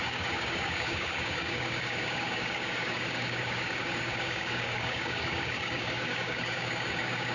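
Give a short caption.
Sawmill band saw running steadily and ripping a trembesi (rain tree) plank, a constant mechanical drone mixed with the hiss of the blade in the wood.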